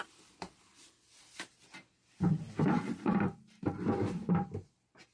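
Wooden wardrobe doors being handled: a few light knocks, then a louder couple of seconds of creaking and bumping.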